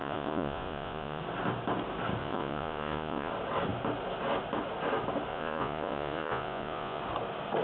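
Scissors snipping through a knitted wool sweater sleeve: a series of irregular, short snips, a few louder ones near the end, over a steady hiss.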